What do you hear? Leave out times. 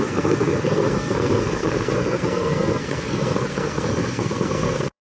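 Enamelware camp coffee percolator perking on the boil, bubbling and gurgling steadily in fast irregular spurts.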